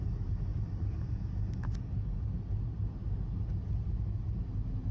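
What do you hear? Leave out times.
Steady low rumble of road and engine noise inside a moving car's cabin.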